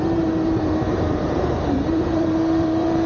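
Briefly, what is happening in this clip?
Sport motorcycle engine running at a steady highway cruise, with a constant rush of wind and road noise.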